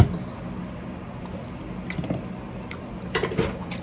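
Spiced baby carrots being set by hand into a disposable aluminium foil roasting tray: two sharp taps at the start, soft wet squishing, then a few more light clicks and taps a little over three seconds in.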